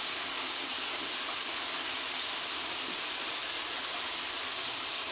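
Steady sizzle of food frying in hot oil: fish deep-frying in a pan, with chili paste cooking in a wok beside it.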